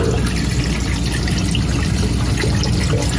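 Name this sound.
water pouring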